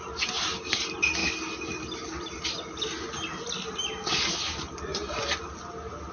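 Hands kneading and mixing a crumbly bran feed mash in a large basin: rustling, squishing strokes that come in irregular spurts.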